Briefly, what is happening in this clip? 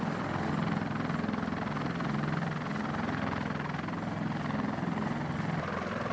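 Marine Corps CH-53E Super Stallion heavy-lift helicopter, its rotor and turbine engines running loud and continuous.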